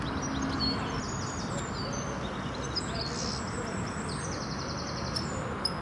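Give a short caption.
Outdoor ambience of small songbirds chirping and singing over steady background noise.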